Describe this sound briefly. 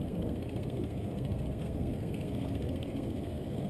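Motorbike engines running at low speed in a packed queue, a loud steady low rumble.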